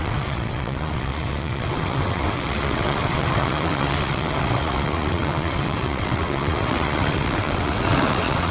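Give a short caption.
Sea water rushing and surf breaking against a rocky shore, heard from a boat, with wind blowing on the microphone. A steady low hum runs underneath.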